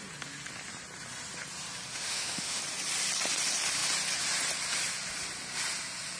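Dry rice straw rustling and crackling as a large bundle carried on a person's back brushes past close by, swelling to its loudest about three and a half seconds in and then fading.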